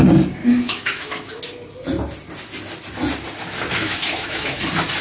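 Wet splashing and rubbing in a bathtub as a wet cat's fur is lathered with shampoo by hand, with a loud thump near the start.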